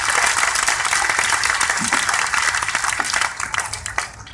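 Audience applauding at the end of a talk. The clapping is strong at first, then thins out over the last second or so into a few scattered claps.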